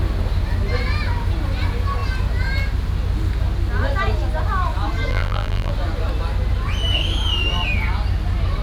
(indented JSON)
{
  "title": "Minzu Park, Taoyuan Dist. - Children play water area",
  "date": "2017-07-18 16:57:00",
  "description": "Children play water area, birds sound, traffic sound, Sewer construction sound",
  "latitude": "25.00",
  "longitude": "121.31",
  "altitude": "98",
  "timezone": "Asia/Taipei"
}